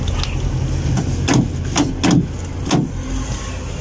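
A run of sharp clicks from a van sliding door's plastic inside handle being worked, over a low steady hum; with the child lock on, the latch does not release.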